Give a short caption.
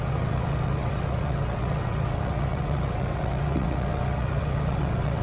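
Scattered clicks, knocks and rustles of hands working plastic PEX tubing and tools.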